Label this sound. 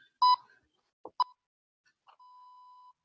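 timer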